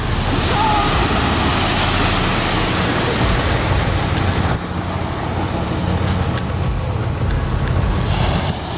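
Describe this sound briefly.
Steady rushing noise of wind on the microphone, with small waves washing onto a sandy beach.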